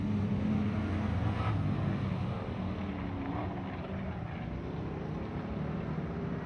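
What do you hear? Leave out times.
Dirt-track stock car engines running hard, the pitch rising and falling as the cars accelerate and lift around the oval.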